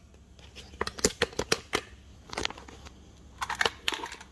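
Light clicks and knocks of glassware and other objects being handled and set down on a stone kitchen counter, about ten sharp taps in irregular clusters.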